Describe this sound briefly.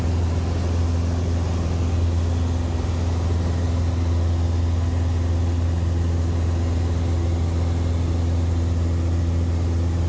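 Piper Tri-Pacer's four-cylinder Lycoming engine and propeller droning steadily in flight, heard from inside the cabin: a loud, deep, constant hum with no change in pitch.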